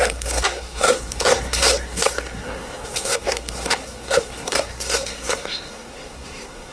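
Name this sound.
knife chopping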